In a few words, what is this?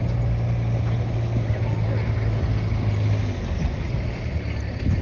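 engine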